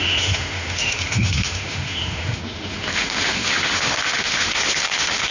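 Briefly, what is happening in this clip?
Tamarind tree branches being shaken, with leaves rustling and dry tamarind pods pattering and clicking as they fall.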